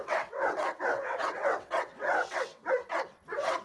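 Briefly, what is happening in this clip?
Dogs barking hard and almost without pause, an alarm reaction to a masked stranger they take for an intruder.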